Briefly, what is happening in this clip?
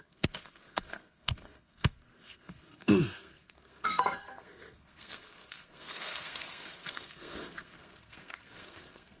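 Gloved hands digging out soil and loose stones beneath a rock, with many small sharp clicks and knocks as stones strike one another.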